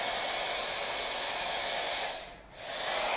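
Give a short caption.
Hand-held hair dryer blowing steadily during a blow-dry.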